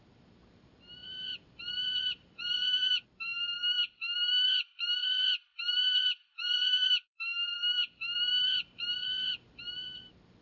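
A bird calling: a series of about thirteen evenly spaced notes, each about half a second long, repeated a little more than once a second, then stopping.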